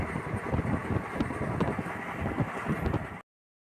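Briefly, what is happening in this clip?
Moving express train heard from an open window.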